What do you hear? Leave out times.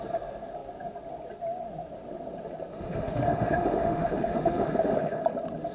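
Scuba diver breathing through a regulator underwater.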